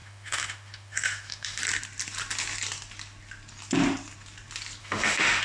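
Rustling and crinkling of handled packaging and gift items, with a sharp thump about three and a half seconds in.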